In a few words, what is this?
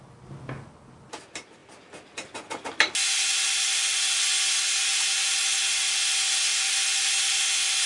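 table saw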